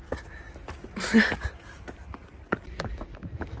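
Footsteps climbing stone trail steps: irregular taps and scuffs, coming closer together near the end, with a short breathy voice sound about a second in.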